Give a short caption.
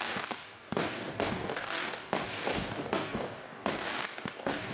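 OC7850 "Bakhchisarai" 80-shot, 1-inch firework cake firing in rapid sequence.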